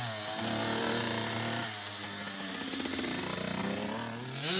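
Small dirt bike engine running as it is ridden, its pitch rising and falling with the throttle, with a sharp rev near the end.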